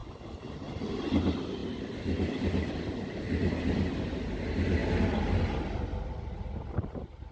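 Diesel train passing by: its rumble and wheel noise swell about a second in, hold loud for several seconds with repeated low thumps, and fade away near the end.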